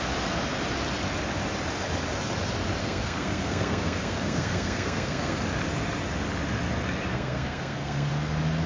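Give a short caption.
Trams rolling over the rails through a curve: a steady rumble and hiss of wheels on track with a low motor hum.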